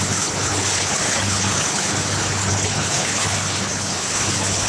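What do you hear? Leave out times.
Fishing boat running at speed: a steady low engine drone under the rush of water breaking along the hull.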